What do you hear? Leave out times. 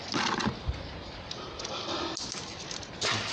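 Split corrugated plastic wire loom being handled and pressed over engine wiring: soft rustling and a few sharp clicks.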